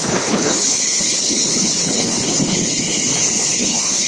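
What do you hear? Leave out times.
Wind rushing and buffeting over a phone's microphone during a zip line ride, over the steady hiss of the trolley running along the cable.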